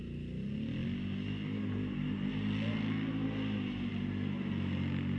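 BRP (Can-Am) Renegade 800 ATV's V-twin engine revving up about half a second in and held at high revs while the quad is ridden hard, then easing off near the end.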